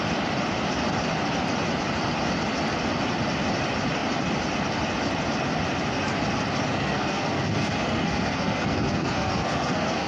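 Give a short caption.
Floodwater pouring over the overflowing Zerdan Dam spillway: a steady rush of water.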